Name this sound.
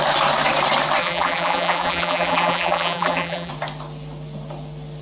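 applause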